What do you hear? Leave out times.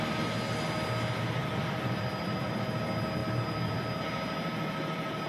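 Aircraft in flight.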